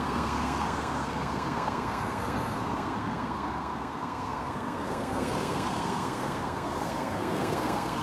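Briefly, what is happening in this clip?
Steady road traffic: cars and minibuses passing on a busy multi-lane road, with a continuous low engine rumble and the hiss of tyres rising and falling as vehicles go by.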